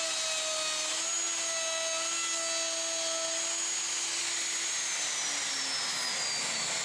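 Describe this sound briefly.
Festool dust extractor switched on and running steadily.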